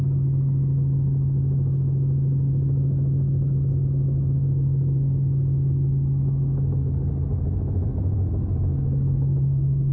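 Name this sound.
helicopter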